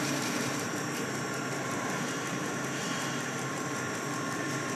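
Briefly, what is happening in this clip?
Crankshaft belt-polishing machine running, abrasive belts pressed against the journals of a rotating crankshaft: a steady machine hum with a constant low tone under a hiss of belt on metal.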